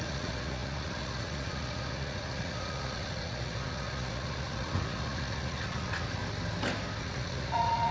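Diesel engine of heavy construction machinery running steadily with a low drone, with a couple of light knocks about halfway through. Steady high tones join near the end.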